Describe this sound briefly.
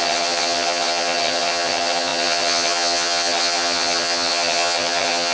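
Doosan CNC lathe running with its spindle turning, a steady whir with a few constant tones over a hiss, during tool-offset touch-off.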